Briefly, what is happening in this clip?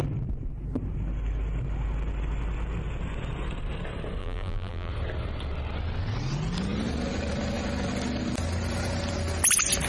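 Car engine running as a tyre rolls slowly over grit-strewn asphalt.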